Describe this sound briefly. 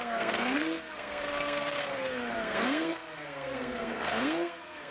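Motorcycle engine revving again and again, each rev climbing quickly and sinking slowly back.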